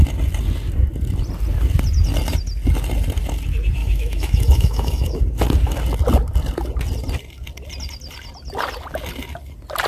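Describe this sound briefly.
A hooked fish thrashing in shallow muddy water, splashing against the trap line.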